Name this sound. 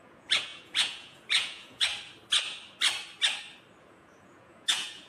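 parakeet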